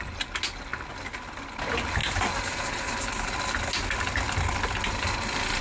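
A few faint, separate metallic clicks from the brass three-train fusee clock movement as its striking levers are worked by hand.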